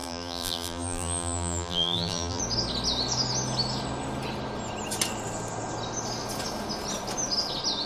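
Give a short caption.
Small songbirds singing.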